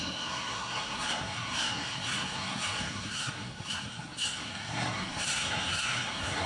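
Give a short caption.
Small industrial steam tank locomotive with a passenger train.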